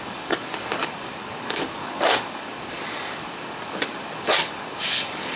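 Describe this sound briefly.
Palette knife dabbing and scraping thick acrylic paint on a stretched canvas: scattered light taps and scrapes.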